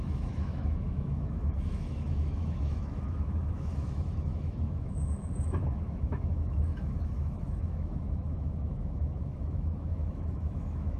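Steady low rumble of a car driving along a city street: engine and tyre noise.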